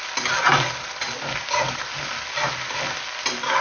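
A spatula scraping around a kadhai, stirring chopped onions, crushed ginger, garlic and green chilli as they fry in hot mustard oil. A steady sizzle runs under sharp scrapes about twice a second.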